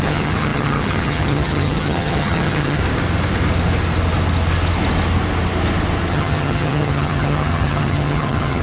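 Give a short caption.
Diesel engines of heavy earthmoving machinery, bulldozers and dump trucks, running steadily with a deep, continuous drone.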